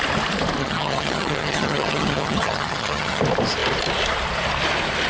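Kayak paddling: the double-bladed paddle dipping and splashing in lake water, with scattered short splashes and drips over a steady rushing background.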